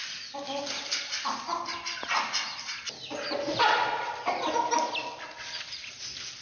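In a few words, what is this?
chicken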